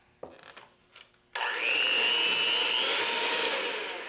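Electric hand mixer switched on about one and a half seconds in, its beaters whirring through thick gingerbread batter with a steady high whine.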